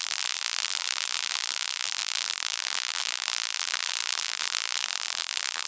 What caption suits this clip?
electric crackle buzz high tension powerline hydro dam
recorded with Sony PCM-D50, Tascam DAP1 DAT with AT835 stereo mic, or Zoom H2
hydro, electric, crackle, dam, powerline